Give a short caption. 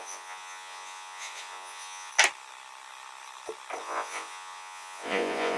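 Wooden blocks being handled on a board, with faint scattered clicks and knocks.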